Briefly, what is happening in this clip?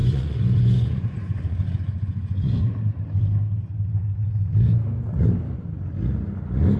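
1968 Triumph GT6 Mk1's straight-six engine running through a newly fitted Bell stainless steel exhaust, idling and revved up and back down several times.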